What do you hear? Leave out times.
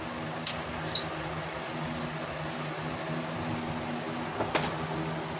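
Hammer blows on a concrete wall.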